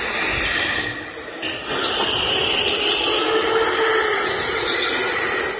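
Indoor electric go-karts running on the track: a steady hiss of tyres and motors that grows louder about two seconds in as a kart passes close.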